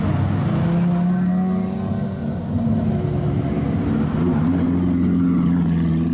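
Supercar engines running at low revs as the cars creep past one after the other: a Lamborghini Aventador's V12, then a Ferrari F430's V8. A steady drone with a brief wavering rise and dip in pitch about halfway through.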